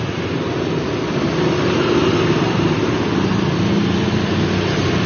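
Street traffic: motorbike and scooter engines running past, a steady mix of engine hum and road noise.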